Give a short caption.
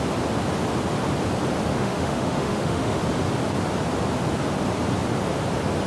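River waterfall pouring over a rock ledge into a pool: a steady, even rush of falling water, fullest in the low and middle range, with no change in level.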